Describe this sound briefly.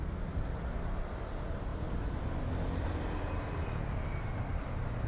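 Steady low rumble of wind and road noise on a Honda ADV scooter riding slowly through city traffic, with the surrounding cars and trucks running alongside.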